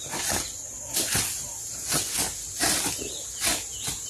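Hoe blades striking and chopping into soil and weeds while weeding: a series of sharp, irregular strikes, about two a second, some in quick pairs.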